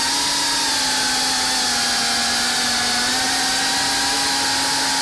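GEPRC Cinelog 35 FPV drone's ducted brushless motors and propellers whining in flight, close on the onboard camera's mic. A loud, steady, buzzy whine over a rushing hiss that holds a nearly constant pitch, with only small shifts as the throttle changes.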